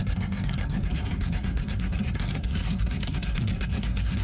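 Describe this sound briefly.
Chevrolet S10's 5.3 L LS V8 with a BTR stage 2 truck cam, heard at the exhaust tip.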